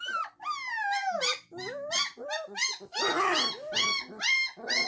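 Three-week-old Great Dane puppies whining and yipping in a quick series of high, mostly falling cries, about two a second, with a rougher, noisier cry a little past the middle. Play vocalising as the puppies mouth and tussle with each other.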